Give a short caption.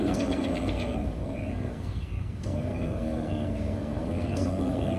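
Young Virginia opossum growling with its mouth gaping, a defensive threat from the trapped animal.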